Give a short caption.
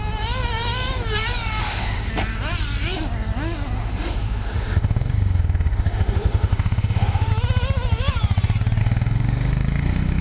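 Electric motors of radio-controlled trucks whining, the pitch swooping up and down over and over as the throttle is worked. A steady low rumble runs underneath.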